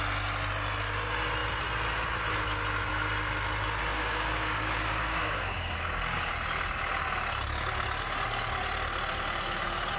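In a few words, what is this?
tractor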